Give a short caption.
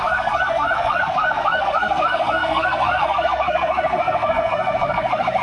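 Fire engine sirens from several vehicles at once: a slow rising-and-falling wail overlapping a two-tone hi-lo.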